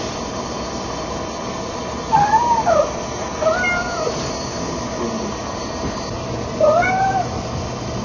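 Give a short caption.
Red tabby Persian cat meowing at a closed bedroom door.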